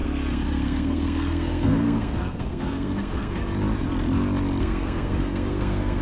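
Four-stroke 450cc dirt bike engine running under constantly changing throttle, its pitch rising and falling, with a sharp rev about one and a half seconds in.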